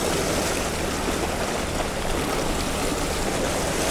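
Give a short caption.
Sea surf breaking and washing over rocks at the water's edge: a continuous loud rush that swells and eases slowly.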